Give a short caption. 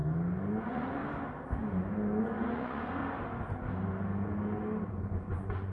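Car engine accelerating hard.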